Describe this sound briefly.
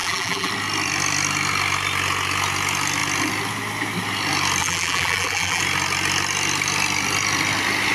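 Fiat 480 tractor's diesel engine running steadily under load, pulling a heavily loaded sugarcane trolley.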